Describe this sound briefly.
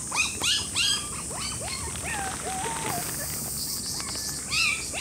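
Four-week-old Shiba Inu puppy whimpering and squeaking in strings of short, high-pitched calls, coming in three bouts with pauses between, over a steady high hiss.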